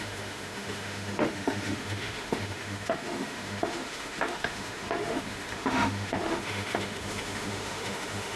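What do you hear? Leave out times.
Chopped raw chicken livers going into a hot frying pan of butter and shallots and frying with a steady sizzle.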